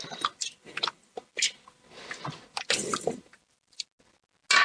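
Wooden spatula stirring thickened goulash in a pan: scattered soft squelching and scraping sounds, with one louder, sharper noise near the end.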